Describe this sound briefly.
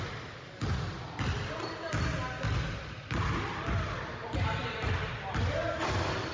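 A basketball bouncing repeatedly on a hard floor, dribbled over and over in a free-throw shooting routine, many short thuds through the whole stretch.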